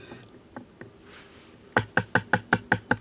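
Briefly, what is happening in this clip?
Knife chopping on a wooden cutting board.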